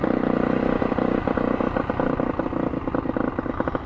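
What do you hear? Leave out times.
Engine of a three-wheeled ATV being ridden at low speed over dirt and gravel. It runs steadily.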